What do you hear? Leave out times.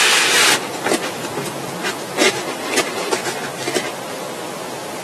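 A rubber floor mat being fitted and pressed down onto a truck cab floor by gloved hands: faint scattered rustles, taps and scrapes.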